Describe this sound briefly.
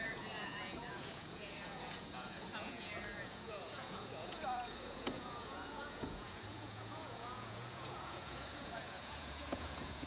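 Steady, high-pitched chorus of night insects, unbroken throughout.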